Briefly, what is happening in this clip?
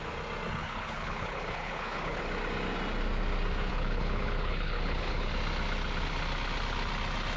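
2015 Isuzu NPR HD box truck idling: a steady low engine hum.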